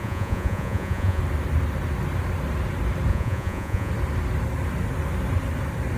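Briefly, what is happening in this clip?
Steady rush of air while a car is spray-painted in a paint booth: the air spray gun hissing over the booth's airflow, with a low rumble underneath and no breaks.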